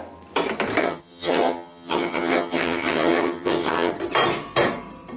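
A run of short, irregular rustling and clicking noises, about two a second.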